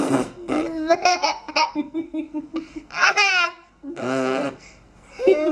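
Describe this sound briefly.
Baby laughing in repeated bursts of quick 'ha-ha' pulses.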